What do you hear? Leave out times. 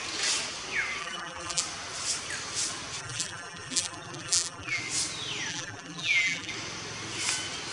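Outdoor animal calls.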